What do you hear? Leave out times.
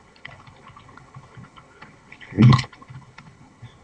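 Typing on a computer keyboard: a run of faint, quick keystrokes.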